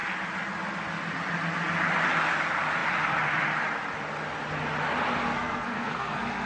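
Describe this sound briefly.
Wind rustling birch leaves, with a road vehicle passing.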